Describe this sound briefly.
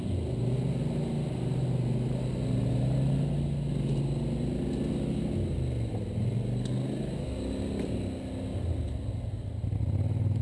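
ATV engine running loud and close under constantly changing throttle, its pitch rising and falling repeatedly as the machine climbs and picks its way along a rough trail.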